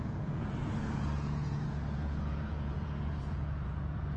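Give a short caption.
Kawasaki Z800 inline-four engine running steadily at low speed.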